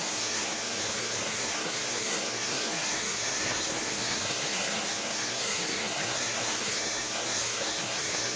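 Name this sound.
waterfall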